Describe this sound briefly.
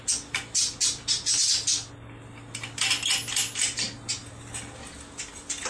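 A piece of sheet metal being cut and handled by hand: clusters of sharp metallic clicks and clinks, several in quick succession, over a faint steady hum.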